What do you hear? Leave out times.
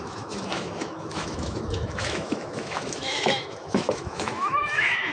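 Latxa sheep shuffling and stepping on straw, earth and stones as they crowd through a pen gate, with faint scattered hoof knocks.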